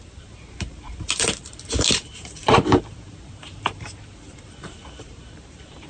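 Scrap paper strips being handled and torn: three short papery bursts close together in the middle, with a few light clicks and taps around them.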